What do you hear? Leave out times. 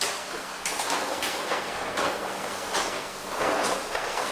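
A large sheet of paint protection film crackling and rustling as it is held up and flexed, with the hiss of a hand pump sprayer misting water onto it. The sound is dense, irregular crackling.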